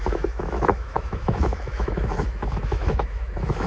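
Footsteps crunching in snow: a quick, irregular series of short crunches and clicks.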